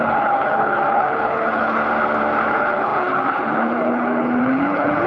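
Jet ski engine running at speed with a steady whine over the hiss of its spray; the engine note rises in pitch about two-thirds of the way through as it sweeps close by.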